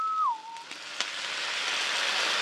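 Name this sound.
sizzling sauce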